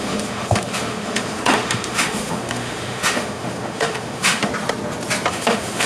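Irregular sharp clicks and light knocks as an illuminated door sill plate is handled and pressed into place on a car's door sill trim, with soft rubbing between the clicks.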